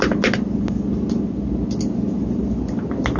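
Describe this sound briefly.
Typing on a Sangeo60 60% custom mechanical keyboard with GMK Crimson Cadet keycaps, lubed switches and lubed Cherry stabilizers.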